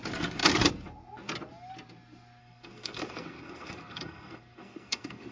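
A VCR loading a VHS tape: a loud clunk near the start, then a series of mechanical clicks and knocks over a steady low hum, with a short rising motor whine a little after a second in.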